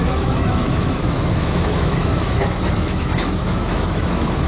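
Steady low background rumble, with a couple of faint knocks about two and a half and three and a half seconds in.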